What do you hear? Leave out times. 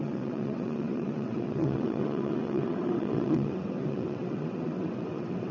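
Car driving along a road: a steady drone of tyre and engine noise that holds even throughout.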